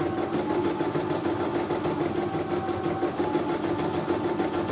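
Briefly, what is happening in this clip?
CNY E900 computerized embroidery machine stitching a design on a test run: steady rapid needle stitching over the motor's hum.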